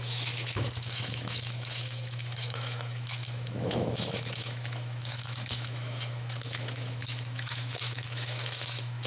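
Thin plastic bag crinkling and crackling in a rapid, uneven run as a small phone battery is unwrapped from it, with a couple of soft handling bumps.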